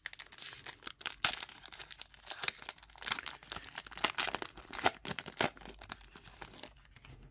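Crinkly wrapper of a sealed trading card pack being torn open and crumpled, a dense run of tearing and crackling that dies away about six and a half seconds in as the cards are drawn out.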